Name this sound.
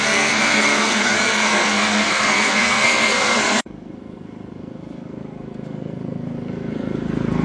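truck engine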